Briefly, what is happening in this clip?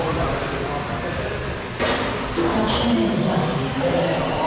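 Electric 1/10-scale RC touring cars with 21.5-turn brushless motors racing on a carpet track: repeated high motor whines that rise in pitch as the cars accelerate.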